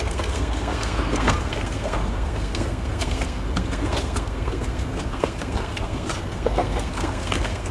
Soundscapes > Urban
Venise small Boat Lapping water
Small waves create splashes against gondolas and some creaks / squeaks, on a shore of Venice near San Marco's Square, Venice, Venice, winter 2025 in the night. The evergoing shuttles make some low rumble in the background. AB omni stereo, recorded with 2 x EM272 Micbooster microphones & Tascam FR-AV2
lap, field-recording, close-range, venice, venezia, shore, venise, sea, boat, lapping, waves, splash, gondola, water